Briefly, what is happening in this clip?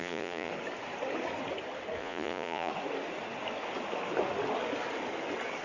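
Shallow river current rushing over rocks, with the splashing of people wading knee-deep through it.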